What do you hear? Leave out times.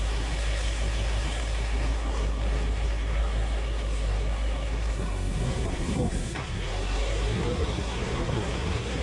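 Propane forklift engine running under load, revving down and up in pitch several times as the forklift pulls a chained engine along a trailer deck.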